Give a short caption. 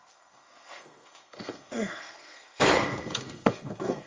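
A pry tool working at an old rear main seal in an aluminium seal housing: faint scraping and ticking.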